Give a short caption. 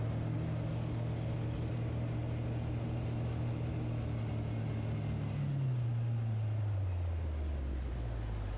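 A bass boat's outboard motor runs under way.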